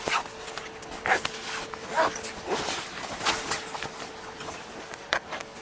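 Tent fabric rustling and knocking as an awning sidewall is fed by hand into the groove of the awning's aluminium rail, in short scattered sounds about once a second over a faint steady hum.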